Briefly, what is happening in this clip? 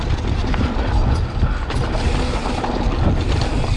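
Polygon Siskiu T8 mountain bike rattling and clicking as it rolls over a rough dirt trail, with a steady low rumble of wind on the handlebar-mounted microphone.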